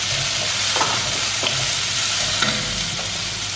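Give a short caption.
Chopped green beans sizzling in hot coconut oil in a pan as they are stirred, with a few soft knocks of the stirring.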